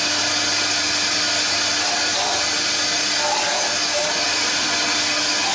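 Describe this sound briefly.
CNC router spindle running steadily as its cutter carves a foam block turning on the rotary axis: a loud, even, high hiss over a steady hum.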